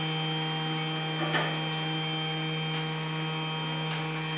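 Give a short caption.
Small desktop CNC PCB milling machine running, its stepper motors giving a steady electric hum with a ladder of higher overtones, and a few faint ticks.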